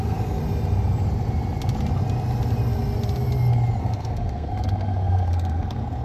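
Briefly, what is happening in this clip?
Cummins ISX 11.9-litre six-cylinder diesel of an MCI D4500CT motor coach running steadily under way.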